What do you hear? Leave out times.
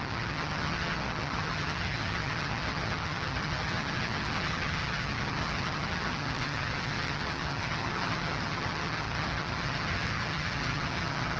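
Steady rush of airflow with the engine drone underneath, from a Cessna 140A single-engine light plane in flight, heard through a microphone on the left wing.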